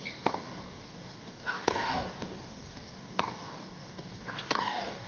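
Tennis rally: sharp racket-on-ball strikes and bounces about once a second, several of the strikes followed by a player's short grunt that falls in pitch.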